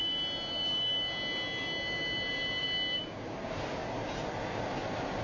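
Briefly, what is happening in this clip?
Steady engine and wind rush inside a military transport aircraft's cabin, with the side jump door open in flight.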